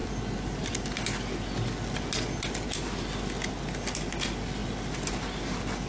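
Small plastic clicks and snaps from a 1:6 scale M82A1 model rifle being handled, its magazine and bipod parts moved by hand. About ten sharp clicks come at irregular spacing, the loudest a little over two seconds in.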